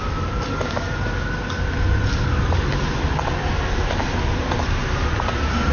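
Distant siren wailing slowly up and down over a low city traffic rumble, with a steady hum beneath and a few sharp ticks.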